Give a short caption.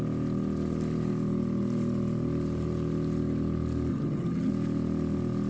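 A motor running at a steady speed.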